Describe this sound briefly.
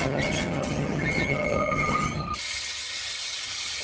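Class 25NC steam locomotive working slowly past at close range, its exhaust beating quickly and evenly.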